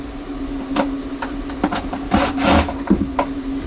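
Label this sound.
drill-driver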